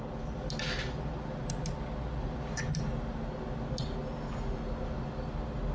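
Six or seven sharp clicks of a computer mouse, some in quick pairs, stopping about four seconds in, over a faint steady hum.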